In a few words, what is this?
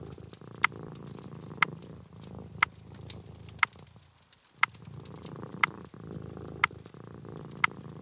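cat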